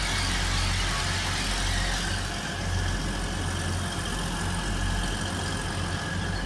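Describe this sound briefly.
Hull Trains Class 180 diesel multiple unit moving slowly through the station as it pulls in to stop, its underfloor diesel engines giving a steady low hum.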